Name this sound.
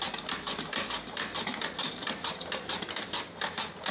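mandoline slicer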